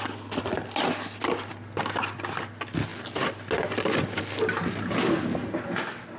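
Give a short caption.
Plastic and foil card packaging being handled and crinkled, giving irregular crackles and crumpling noises.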